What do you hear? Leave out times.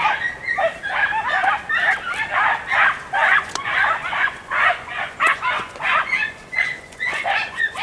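A pack of Andalusian podencos giving tongue, yelping and barking non-stop as they chase a rabbit on its scent through the brush.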